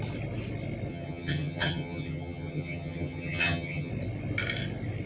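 Metal spoon clinking and scraping against a plate of rice while eating, a few light clinks spread over several seconds.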